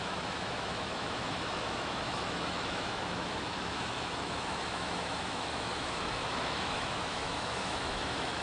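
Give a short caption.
Steady low drone of a docked Ro-Ro passenger ferry's engines and machinery running, with a faint low hum.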